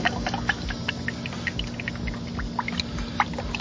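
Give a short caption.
Motor oil pouring from a 5-quart plastic jug through a funnel into a car engine's oil fill, with many short, irregular glugs.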